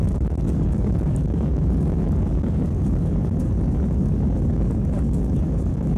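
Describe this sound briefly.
Cabin noise of an Airbus A320 airliner rolling on the runway, heard from a seat over the wing.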